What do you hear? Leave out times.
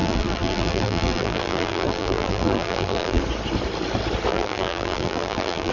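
Small boat's motor running steadily under way, with wind buffeting the microphone.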